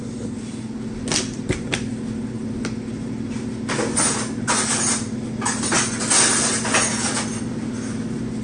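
Scattered household knocks and clatters of someone moving about a kitchen: a few sharp clicks about one to one and a half seconds in, then a busier run of knocks and rustles in the middle, over a steady low hum.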